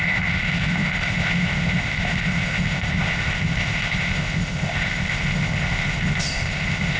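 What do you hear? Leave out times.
Steady running noise of a diesel train heard inside the driver's cab: a low engine hum with wheels rolling over the track, even and unchanging.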